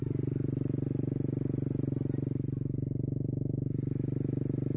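Small single-cylinder minibike engine idling steadily close by, a fast even putter with no revving.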